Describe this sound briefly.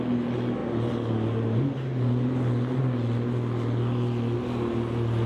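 Ford TW-25 tractor's turbocharged six-cylinder diesel engine running hard under full load, pulling a tractor-pulling sled, a loud steady drone whose pitch wavers only slightly.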